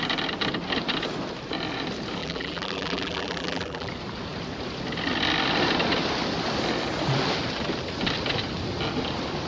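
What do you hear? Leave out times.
Dense rushing wind-and-sea noise like a stormy ocean.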